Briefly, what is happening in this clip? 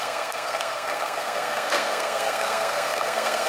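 Valmet 840.3 forwarder's diesel engine running steadily as the log-loaded machine drives across the cutting.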